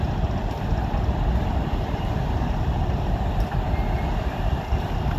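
Class 60 diesel locomotive's eight-cylinder Mirrlees engine running with a steady low rumble while hauling a train of steel-coil wagons, with wind buffeting the phone's microphone.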